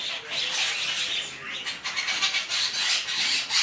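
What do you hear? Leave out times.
A large flock of mynas calling all at once, a dense chatter of squawks and chirps, with wingbeats as birds fly in to feed. The chorus breaks off abruptly for a moment a few times.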